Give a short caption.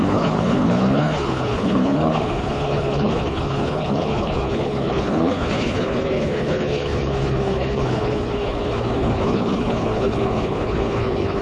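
1992 Kawasaki KX250's single-cylinder two-stroke engine under way, its pitch climbing and dropping again and again as the throttle is opened and eased off.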